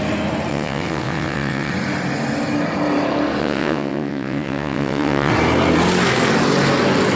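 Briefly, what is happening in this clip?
A pack of super truck race trucks running at racing speed around a short oval.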